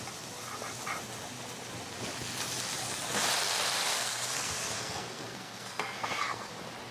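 Diced onion sizzling in hot oil in a cast iron skillet. About three and a half seconds in the sizzle swells louder for a second or two as sliced white mushrooms are scraped into the pan, then settles back.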